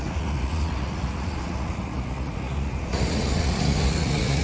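Street traffic with a Bentley Flying Spur driving slowly past on a wet road: a steady low rumble of engines and tyres. It turns suddenly louder and hissier about three seconds in.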